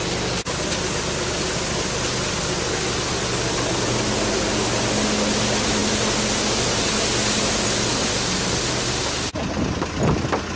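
Concrete mixer truck's engine running steadily under a loud, even rushing hiss. Near the end the sound changes abruptly to irregular knocks and scrapes.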